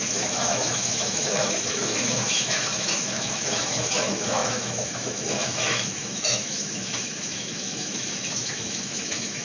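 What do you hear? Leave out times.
Onions hitting hot cooking oil.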